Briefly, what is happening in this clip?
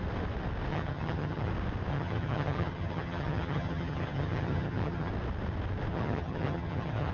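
Motorcycle cruising at a steady highway speed: a constant engine drone mixed with wind rush, with no gear changes or revving.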